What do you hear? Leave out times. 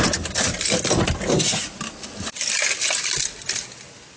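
Close handling noise inside a car.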